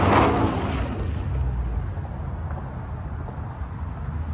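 2023 Subaru Outback's 2.5-litre flat-four boxer engine driving past at close range over loose gravel, its pitch rising as it goes by, with tyre noise loudest about half a second in. A low engine drone carries on as the car moves off.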